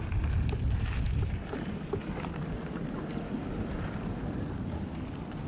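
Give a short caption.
Electric mountain bike rolling over a rough gravel track: a wind rumble on the action camera's microphone and tyre noise, with scattered small clicks and rattles from the bike.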